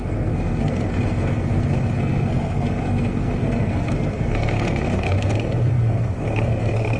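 Small boat's outboard motor running steadily while the skiff moves slowly along.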